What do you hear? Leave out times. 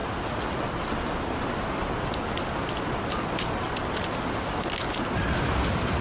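Steady rain falling.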